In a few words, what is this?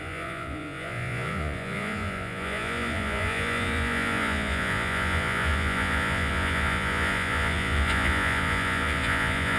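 snowmobile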